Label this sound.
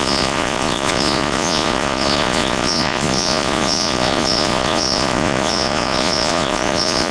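bird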